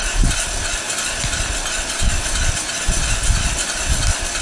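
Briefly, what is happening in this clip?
Heat gun blowing steadily into a metal pot of coffee beans as they are stirred with a spoon, with irregular low thuds and a few faint clicks.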